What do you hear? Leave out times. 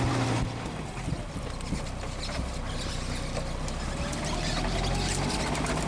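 Valtra forestry tractor's diesel engine revving up and easing off in about four long surges as it strains to pull a loaded log trailer through deep mud.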